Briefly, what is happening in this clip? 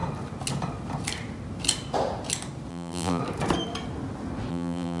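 A canary moving about its cage and nest: scattered sharp clicks and taps at irregular intervals.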